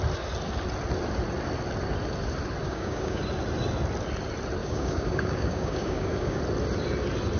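Steady rush of wind over a handheld microphone, with the low rumble of bicycle tyres rolling on a concrete path, while riding.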